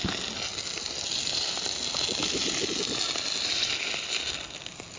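Fish fillets searing in hot beef tallow in a skillet: a steady sizzle with small pops, dying down near the end.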